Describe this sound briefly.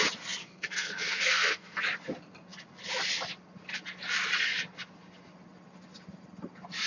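A rubber mask being handled and worked onto a display stand: a series of short rubbing and rustling scuffs, about five of them, over a faint steady hum.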